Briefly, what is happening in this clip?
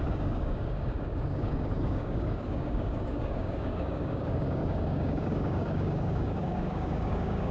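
Go-kart engine running, heard from an onboard camera on the kart.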